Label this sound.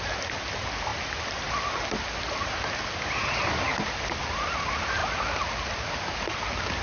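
RC car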